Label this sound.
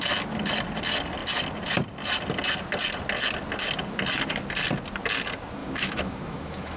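ratchet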